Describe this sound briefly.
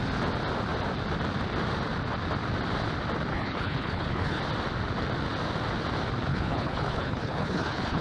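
Steady wind rushing over the microphone of a camera carried aboard a small aircraft in flight. It is a loud, even hiss with no engine or propeller tone in it.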